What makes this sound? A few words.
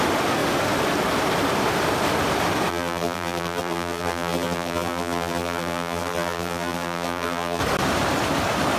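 stream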